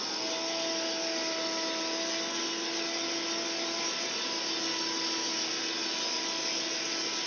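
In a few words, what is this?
toy drone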